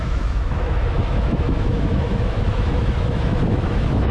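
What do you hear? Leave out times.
Steady rush of water and wind buffeting the microphone during a ride down a water slide.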